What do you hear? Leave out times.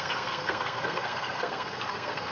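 An engine running steadily, with a hiss and a fast, even pulsing throughout.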